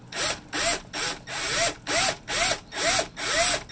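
Cordless drill boring a 2.5 mm pilot hole into a soft brass flange, run in short bursts about three times a second, the motor whirring up and back down with each burst.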